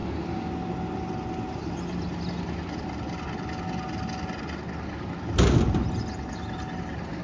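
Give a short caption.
Diesel-hauled passenger train moving away along the track, its engine hum and running noise fading steadily.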